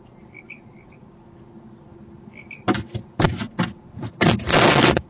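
Barn owl leaving its wooden nest box: about two and a half seconds in, a quick run of loud scuffling knocks, then a harsh, hissing screech lasting almost a second.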